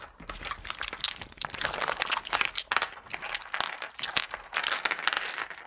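Thick homemade slime full of flat glass pebbles being kneaded and pulled apart by hand: a dense, uneven run of sticky crackles and small pops, with glass pebbles clicking against each other.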